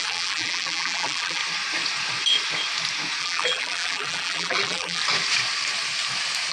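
Beef chunks sizzling steadily in oil in an open multicooker bowl, frying now that the water has cooked off the meat, with a few sharper pops about two and a half to five and a half seconds in.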